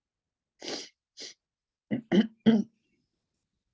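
A person clearing their throat: two short breathy sounds, then three quick harsher voiced pushes about a second later, the last two loudest.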